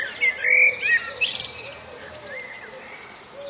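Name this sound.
songbird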